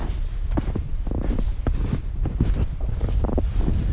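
Footsteps in snow, about two steps a second, with wind buffeting the microphone.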